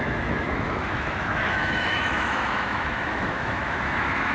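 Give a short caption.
Outdoor background rumble that swells and fades several times, heaviest in the low end.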